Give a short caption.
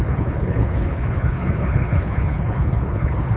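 Steady low rumble and running noise of a vehicle in motion.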